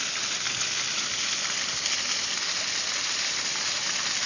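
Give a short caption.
Plaza fountain jets gushing and splashing steadily onto a paved basin.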